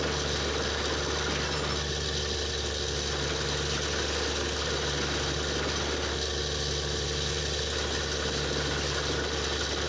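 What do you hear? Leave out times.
A borewell drilling rig runs steadily.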